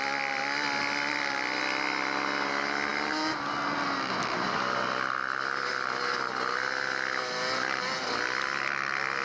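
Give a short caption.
Racing quad's engine at hard throttle, heard from a camera mounted on the machine, its pitch dropping and climbing again several times as the throttle is closed for the turns and reopened down the straights.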